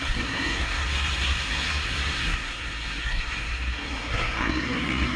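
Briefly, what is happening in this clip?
Kawasaki KX450F four-stroke single-cylinder motocross engine under way on a dirt track, its pitch rising and falling again and again as the throttle is worked.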